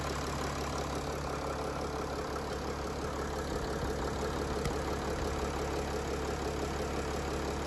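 Mercedes OM642 3.0-litre V6 diesel engine idling steadily under an open bonnet.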